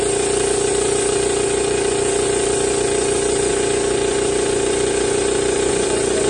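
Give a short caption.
Air compressor supplying a paint spray gun's hose, running steadily with an even drone.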